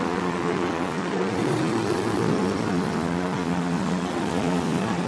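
Upright piano played in held notes and chords in its lower-middle range, over the steady noise of passing street traffic.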